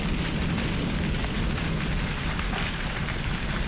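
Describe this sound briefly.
Bicycle riding over a rough farm trail.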